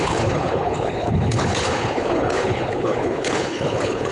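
Badminton rackets striking a shuttlecock in a doubles rally: several sharp pops spread across a few seconds, with short squeaks of court shoes on the wooden floor in between.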